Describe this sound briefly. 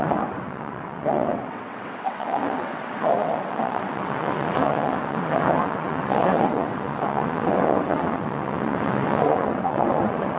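Steady noise of road traffic on the bridge's roadway below the pedestrian walkway, with nearby walkers' voices in the first part.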